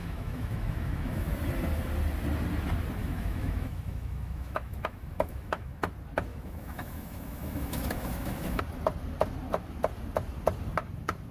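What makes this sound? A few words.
cleaver chopping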